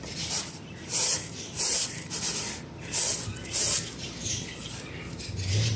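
Dry rice grains sliding and rustling on a metal tray as fingers sweep through them to pick the rice over, in a series of short swishes with four louder ones in the middle. A low hum sets in near the end.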